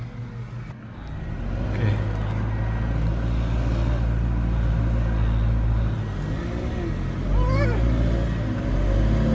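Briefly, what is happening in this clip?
Vehicle engine revving under load, rising and falling repeatedly, as it tows a van stuck in mud out on a tow rope.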